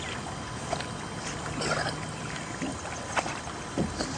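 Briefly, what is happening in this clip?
Pond water splashing and lapping as animals swim through it.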